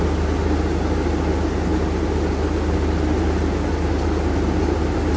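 Steady low hum under an even whooshing air noise from a running household appliance, with a brief high hiss near the end.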